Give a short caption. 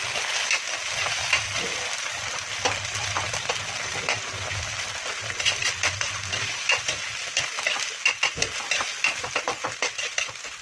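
Canned sardines sizzling in a wok with sautéed onion, garlic and tomato, while a metal spatula scrapes and taps against the wok as it is stirred.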